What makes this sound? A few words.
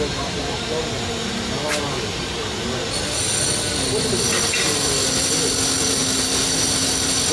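insects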